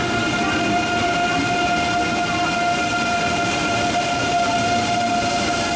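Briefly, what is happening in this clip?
ICE 3M high-speed electric train pulling out past the platform: the rolling noise of its cars with a steady whine at several fixed pitches from its electric drive, and occasional faint clicks from the wheels.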